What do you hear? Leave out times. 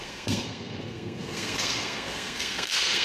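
Ice hockey play close to the goal: skate blades scraping and hissing on the ice in several short bursts.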